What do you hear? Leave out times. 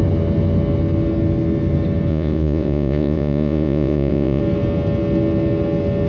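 Jet airliner's engines at takeoff power, heard from inside the cabin: a loud, steady rush with a steady hum of several tones.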